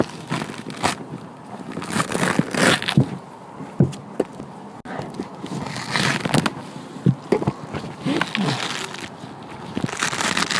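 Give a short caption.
Fibrous coconut husk being bitten and ripped apart with the teeth: crunching and tearing in irregular bursts, with sharp snaps of fibre in between.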